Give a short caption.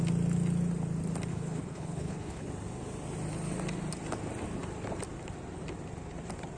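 Motorcycle engine running while riding a rough, stony dirt track.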